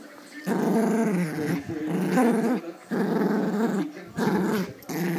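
Adult Pomeranian growling in play, a run of about six rumbling growls, each half a second to a second long with short breaks between. It is play-growling, not aggression.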